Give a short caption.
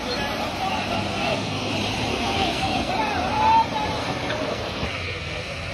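Heavy truck engines running steadily as lorries move through mud, with several people's voices calling out over them.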